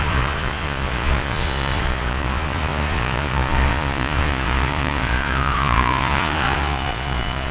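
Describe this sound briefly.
Steady distant city traffic rumble.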